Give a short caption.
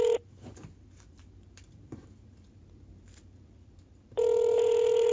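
Telephone ringback tone over a smartphone's speakerphone.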